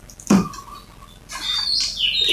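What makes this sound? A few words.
birds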